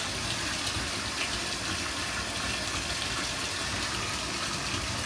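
Bathtub faucet running, a steady stream of water pouring into the filling tub.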